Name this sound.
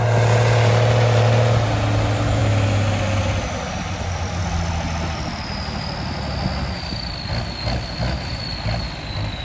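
truck engine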